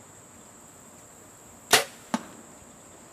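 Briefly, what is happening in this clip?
A compound bow shot: a sharp snap as the string is released.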